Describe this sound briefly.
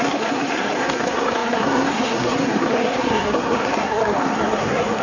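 Police Bo 105 helicopter hovering low, its turbines and rotor running steadily.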